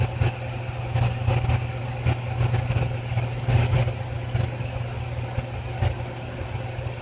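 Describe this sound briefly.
Bench fume extractor fan running steadily with a low hum.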